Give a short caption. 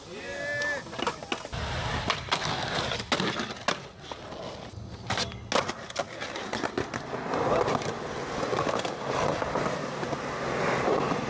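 Skateboards rolling on concrete, with many sharp clacks scattered throughout: tails popping and boards landing and hitting ledges.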